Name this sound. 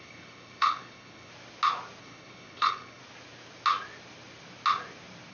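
metronome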